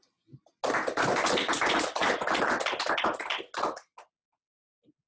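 Audience applauding: a burst of clapping that starts about half a second in, lasts about three seconds and then dies away.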